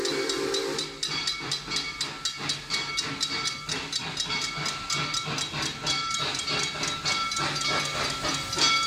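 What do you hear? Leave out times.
Railroad crossing bell ringing rapidly and steadily while the signals flash and the gates are down.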